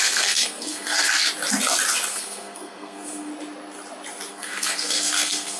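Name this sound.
snack packet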